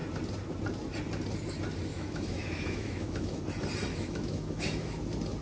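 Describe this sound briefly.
Milking parlour machinery running with a steady hum and a rushing noise, broken by a few sharp metallic clicks and clanks as teat-cup clusters are handled and attached to the cows.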